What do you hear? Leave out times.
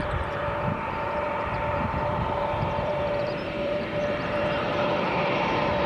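Canadair CRJ-100LR regional jet on landing approach passing low overhead. The whine of its two rear-mounted General Electric CF34 turbofans holds steady.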